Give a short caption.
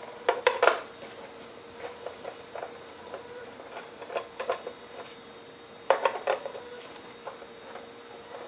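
Irregular clicks, clinks and knocks of a plastic MIDI keyboard case and hand tools being handled on a workbench.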